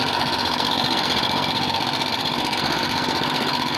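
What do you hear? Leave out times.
Single-cylinder 420cc engine of a Mudskipper long-tail mud motor running under way, its speed shifting a couple of times.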